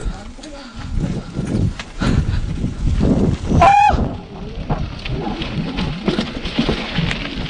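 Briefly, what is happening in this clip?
Mountain bike rolling fast down a concrete path: steady tyre rumble and wind noise.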